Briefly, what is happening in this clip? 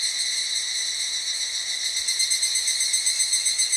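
A chorus of insects making a continuous, shrill, high-pitched buzzing drone with no breaks.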